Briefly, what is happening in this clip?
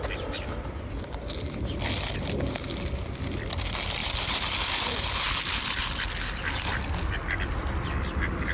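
Mallard ducks quacking in runs of short calls.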